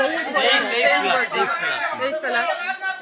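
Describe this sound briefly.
Several people talking at once, their voices overlapping in loud chatter.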